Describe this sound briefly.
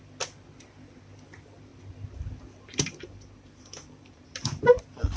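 Scattered clicks and knocks of hands handling plastic and metal parts.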